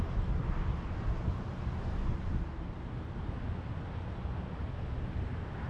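Outdoor field noise dominated by a low, fluttering rumble of wind on the microphone, easing a little about halfway through.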